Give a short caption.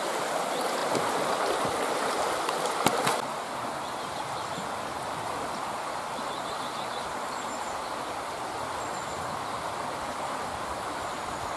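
Steady outdoor rushing noise.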